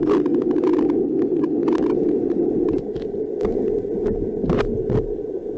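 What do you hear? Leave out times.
Muffled underwater rumble of a Pentair Rebel suction-side pool cleaner running on the pool floor, with irregular clicks and knocks.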